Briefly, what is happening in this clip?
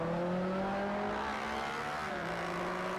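Benelli TNT 600i's inline-four engine through an aftermarket CRT exhaust, revving hard under acceleration.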